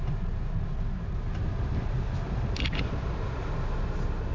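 Cabin noise of a Mahindra XUV300 driving slowly: a steady low engine and road rumble, with two short high-pitched sounds just before three seconds in.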